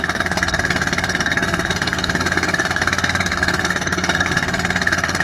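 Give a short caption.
Outrigger boat's engine running steadily while under way.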